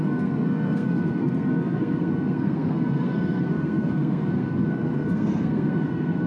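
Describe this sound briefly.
Cabin noise of a Boeing 737-800 on final approach, heard from a seat over the wing.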